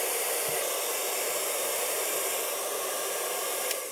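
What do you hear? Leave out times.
Handheld hot-air blower running with a steady rush of air as it heats adhesive grip tape on a pistol frame.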